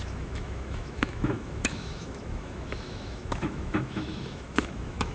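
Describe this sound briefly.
Tennis balls struck by rackets and bouncing on a hard court during a rally.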